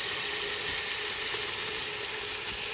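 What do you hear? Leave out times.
Fruit simmering in a cooking pan, a steady bubbling hiss: first stewing sloes.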